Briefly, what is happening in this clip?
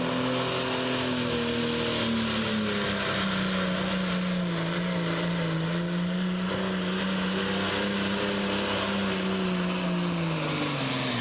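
Turbocharged diesel pulling tractor running flat out under load as it pulls the sled, a high turbo whine held over the engine.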